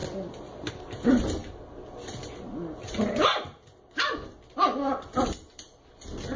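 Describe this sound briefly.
American Eskimo puppy barking at another dog in play: a string of short barks, more than a dozen, coming in uneven bursts.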